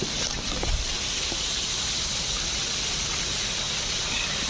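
Steady hiss with a few light knocks and clicks in the first second, from a hiker moving over rocks.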